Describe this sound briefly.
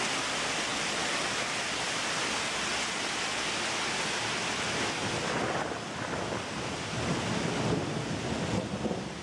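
Hail and rain pelting down hard on parked cars and pavement during a thunderstorm, a dense steady hiss of impacts.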